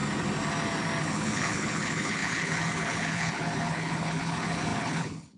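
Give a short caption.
Countertop blender with a glass jug running steadily at full speed, blending a thick milky spaghetti mixture.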